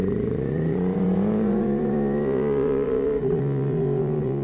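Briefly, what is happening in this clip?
Yamaha R1's inline-four engine through an Akrapovic exhaust, on the move.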